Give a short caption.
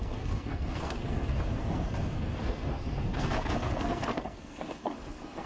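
Wind buffeting the microphone of a camera on a moving mountain bike.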